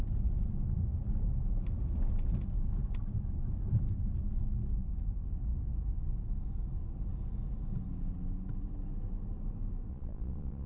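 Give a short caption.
Steady low rumble of a car on the road, engine and tyre noise.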